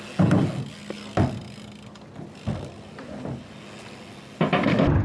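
BMX bike riding on skatepark ramps: a few sudden thuds and rattles of tyres and frame. The loudest come about half a second in and near the end.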